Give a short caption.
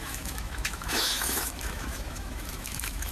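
Close-miked eating sounds of braised pork ribs: wet smacking clicks of chewing and biting.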